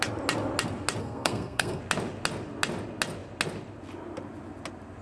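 Small hammer tapping a pin punch against a stuck pin in a Martini-Henry Mk II rifle's receiver: a steady run of sharp taps, about three a second. The pin has not yet started to move.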